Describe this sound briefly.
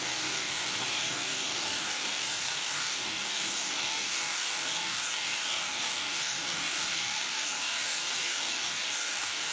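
Steady, even hiss with no clear source.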